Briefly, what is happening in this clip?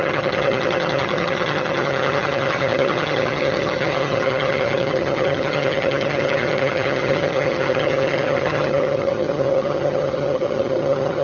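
Bridgeport vertical milling machine running steadily while it mills down the side of a hex nut, with a strong steady motor-and-spindle whine.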